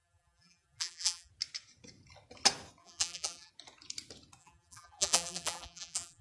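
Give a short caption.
Plastic LEGO Technic parts being handled and fitted together.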